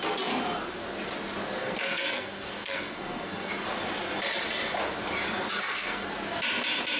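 A long flat metal spatula scraping and knocking against a large metal cooking pot as a big batch of cooked biryani rice is turned over, in about seven uneven strokes.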